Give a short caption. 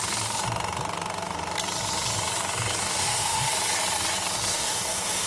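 Ferm bench belt sander running steadily, its motor humming under the hiss of a wooden box being sanded against the moving abrasive belt.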